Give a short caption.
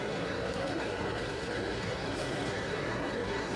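Car assembly line ambience.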